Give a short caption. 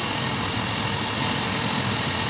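Hose-type pet blow dryer running steadily: a loud motor whine and air rushing out of the nozzle as it blows through a Saint Bernard's thick coat.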